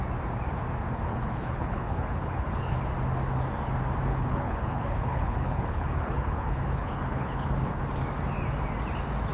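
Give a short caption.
Park ambience.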